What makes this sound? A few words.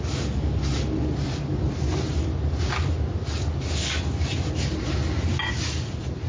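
kitchen items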